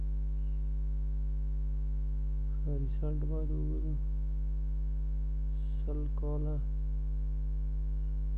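Steady electrical hum with evenly spaced tones running throughout. A man's voice says a few short words about two and a half seconds in and again about five and a half seconds in.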